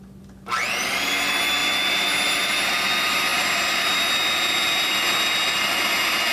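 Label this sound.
hand mixer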